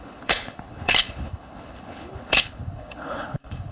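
Wooden training sword and dagger clacking together as they meet in blocks and strikes of an attack-and-defence drill: three sharp knocks, about half a second, one second and two and a half seconds in, then a few fainter clicks near the end.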